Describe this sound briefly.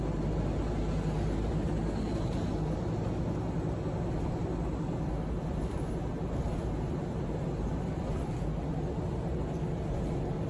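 Cabin noise of a Scania OmniCity N280UA articulated bus on the move.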